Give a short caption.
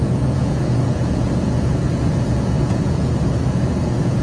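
Rolls-Royce AE 3007 turbofans of an Embraer ERJ-145 regional jet heard from inside the cabin as a steady drone with a strong low hum, the level not changing.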